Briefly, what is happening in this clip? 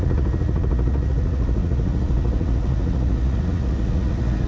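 Helicopter in level flight heard from inside the cabin: a loud, steady drone of engine and rotor, with a strong low hum and several steady higher tones above it.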